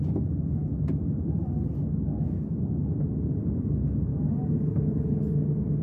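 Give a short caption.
Steady low hum and rumble of an aerial cable car in motion, heard from inside the cabin.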